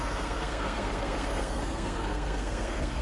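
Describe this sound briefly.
Mercedes Actros 2445 tractor unit's 450 bhp Euro 6 diesel engine idling with a steady low rumble.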